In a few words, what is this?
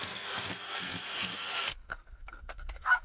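vacuum cleaner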